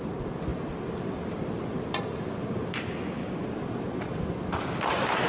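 Snooker balls: a sharp click of the cue tip on the cue ball about two seconds in, then a second click under a second later as the cue ball strikes a red. Audience applause starts near the end for a long red potted.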